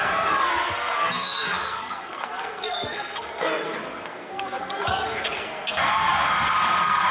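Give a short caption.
Sounds of a basketball game in a gym: a basketball bouncing on the hardwood court amid many shouting voices.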